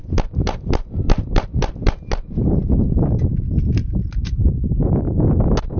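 Shadow Systems MR920 9mm pistol firing a rapid string of about ten shots, about four a second. Then comes a pause of some three seconds for a magazine reload, and it resumes firing with two more shots near the end.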